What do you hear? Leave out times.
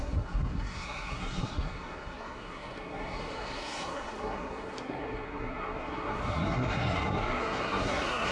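FPV quadcopter's electric motors and props whining, the pitch climbing and dropping as the throttle changes.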